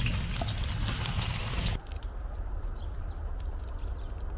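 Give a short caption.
Liquid pouring and trickling in short separate stretches.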